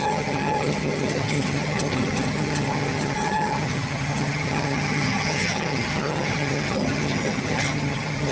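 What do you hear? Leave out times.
Caterpillar 330BL crawler excavator's diesel engine running under hydraulic load, its note growing louder and quieter as the boom works, with scattered clanks and knocks from the steel tracks and boom linkage.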